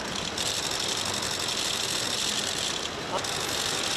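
Steady outdoor ambient noise: a low vehicle rumble with a high hissing band that fades in and out.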